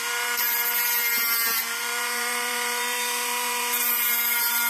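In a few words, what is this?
rotary tool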